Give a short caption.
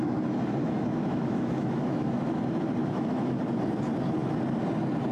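Steady cabin drone of an airliner in flight: a low, even rushing noise that holds at one level without change.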